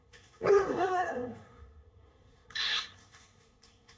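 A dog vocalizes with one drawn-out bark of about a second, bending in pitch, just under a second in. A short breathy burst of sound follows near the three-second mark.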